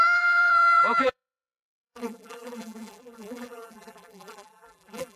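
A loud, steady, high-pitched electric guitar amp feedback tone that cuts off abruptly with a short falling glide. After a brief silence, a quieter wavering buzz follows and fades out near the end.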